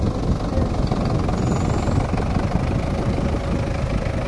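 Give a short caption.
Belarus 510 tractor's diesel engine running steadily while it pulls a potato digger through the field, together with the rattle of the digger's elevator chain shaking out soil and potatoes.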